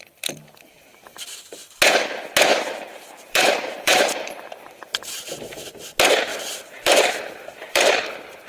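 Semi-automatic pistol fired eight times in pairs, the two shots of each pair well under a second apart. Each shot has a short echoing tail.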